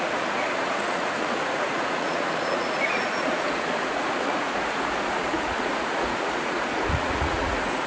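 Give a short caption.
Running water in a creek or stream, a steady unbroken rush of flowing water.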